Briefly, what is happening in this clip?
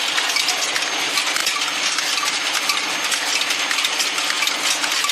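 Steel ball hot skew rolling mill running, making a loud, steady, dense clatter of many small clicks over a faint steady hum.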